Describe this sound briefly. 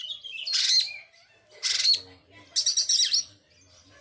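Oriental magpie-robin singing in its aggressive fighting mood: loud, sharp whistled bursts and harsh calls, the rough "tembakan" that kacer fanciers prize, broken by fast rattling trills and short pauses.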